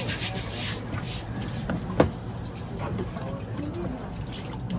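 Wet kitchen sounds of a parrotfish being filleted with a knife on a plastic cutting board, with one sharp knock about two seconds in. Water is running or splashing, and voices are heard in the background.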